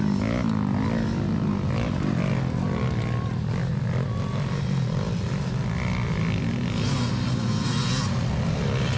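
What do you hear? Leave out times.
Motocross dirt bike engines revving and droning as bikes ride the course, their pitch rising and falling as they pass, over a constant low rumble.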